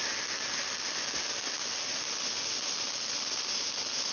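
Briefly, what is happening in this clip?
Three silver 'Traumsterne' indoor spark fountains burning together.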